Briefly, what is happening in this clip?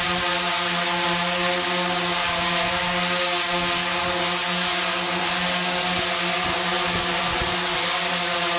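DJI Phantom 3 Professional quadcopter hovering a little above the floor: its four propellers make a steady buzz of several fixed pitches over a hiss, holding level throughout.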